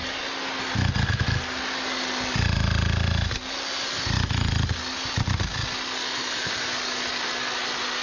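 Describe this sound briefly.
Electric demolition hammer running with a chisel bit, breaking out a cinderblock.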